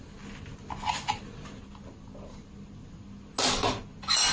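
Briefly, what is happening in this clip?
Hands handling a pellet revolver and its box: faint light clicks and clinks.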